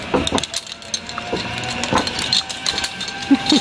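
Metal clicks and clinks of zipline hardware: carabiners and a pulley trolley being handled and clipped onto the steel cable, with a faint steady tone from about halfway.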